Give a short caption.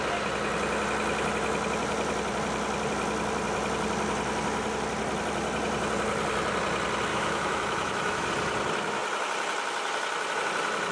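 Old Ford farm tractor's diesel engine idling steadily.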